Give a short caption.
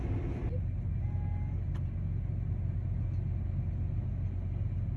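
Farm tractor engine running steadily, heard from inside the cab as a low drone while it pulls a grain cart beside a combine.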